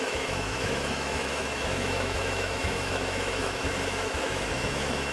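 Electric hand mixer switched on at full speed, its twin wire beaters whisking egg whites in a stainless steel bowl as they begin to foam. The motor runs steadily, with a thin high whine over it.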